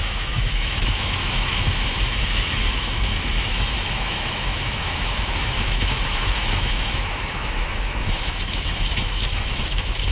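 Steady wind rush on the microphone at downhill speed, mixed with the rolling roar of longboard wheels on asphalt.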